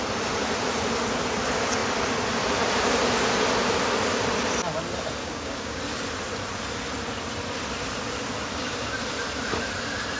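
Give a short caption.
A swarm of honeybees buzzing steadily around an opened wooden hive box as a low, even hum.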